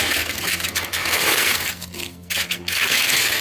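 Aluminium foil crinkling as it is crumpled and peeled back off a plastic box: two long stretches of rustling with a short lull a little after one and a half seconds in.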